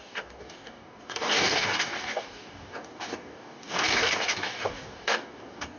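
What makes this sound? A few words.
snowblower engine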